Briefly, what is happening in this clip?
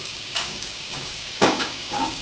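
Metal clanks and knocks from milking-parlour equipment as milking clusters are handled and attached, over a steady hiss.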